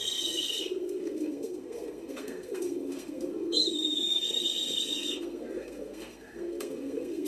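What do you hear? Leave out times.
Several caged domestic pigeons cooing on and on, a low pulsing burble with no break.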